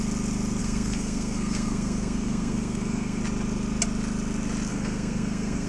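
An engine running steadily at idle: a low, even hum. A few light metal clicks come through it, the sharpest about three and a half seconds in, as burgers are lifted off the grill with a spatula.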